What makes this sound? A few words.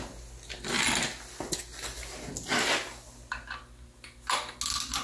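socket wrench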